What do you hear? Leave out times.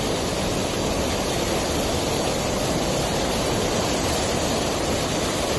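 A river in flood, its muddy water rushing in a loud, steady roar with no letup.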